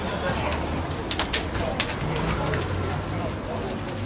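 Burning house fire with scattered sharp cracks and pops from the burning building, over a steady low hum.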